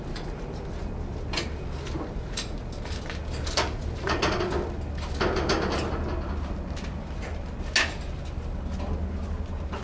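Footsteps, scuffs and knocks of people crawling along a metal roof framework, over a steady low rumble; one sharp knock stands out about seven and a half seconds in.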